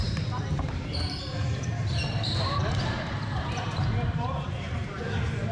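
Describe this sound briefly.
Dodgeballs thrown during play, thudding and bouncing on the hard court floor several times at irregular moments, with players' voices calling out in an echoing sports hall.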